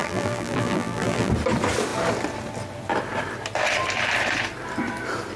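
Milk poured from a plastic gallon jug into a bowl of cereal, a brief rushing splash about three seconds in, after a run of clinks and knocks from the jug and bowl being handled, the sharpest knock about a second in.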